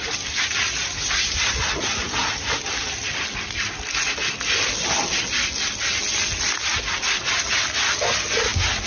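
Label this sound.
rasp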